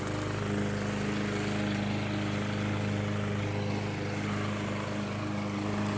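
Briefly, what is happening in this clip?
Craftsman M260 walk-behind lawn mower engine running steadily, having just caught on the pull-start.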